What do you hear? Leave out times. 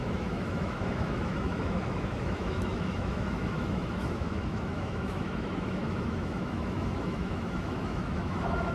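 Steady city traffic rumble heard from high above, with brief faint higher tones now and then.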